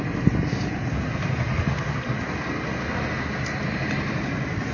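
Steady, even rushing noise aboard a small open boat at sea, with no separate knocks or calls.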